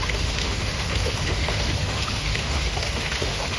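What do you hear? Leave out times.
Water running steadily: an even, unbroken rush of pouring water.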